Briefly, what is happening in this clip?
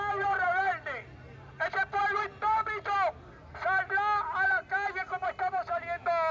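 A man's voice shouting through a megaphone, loud and harsh, in short phrases with brief pauses, over a low murmur of the crowd.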